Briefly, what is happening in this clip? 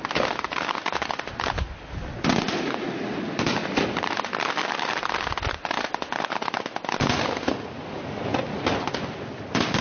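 Aerial firework shells bursting in quick, irregular succession: a steady barrage of loud bangs of varying strength.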